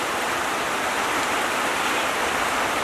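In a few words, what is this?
rain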